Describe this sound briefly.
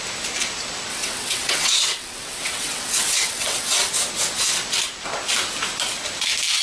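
Straps on hard-plastic KFO leg braces being fastened and adjusted by hand: scattered short scratchy rasps and rustles with a few clicks, coming in clusters.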